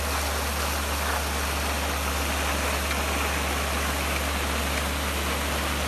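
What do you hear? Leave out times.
Tractor engine running while a front-mounted triple rotary steel weed brush spins against the ground, the steel bristles scraping soil and paving in a steady hiss.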